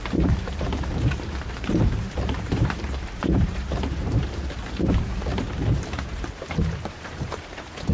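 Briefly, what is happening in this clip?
Rain falling steadily.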